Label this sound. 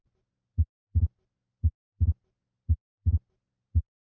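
heart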